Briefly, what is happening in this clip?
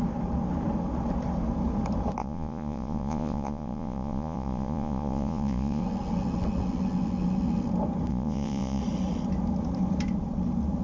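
Steady rumble of wind and tyre-on-asphalt noise picked up by a bicycle-mounted camera's microphone while riding.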